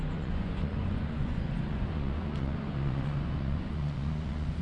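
Street traffic noise: a steady low rumble of road vehicles, with no distinct events.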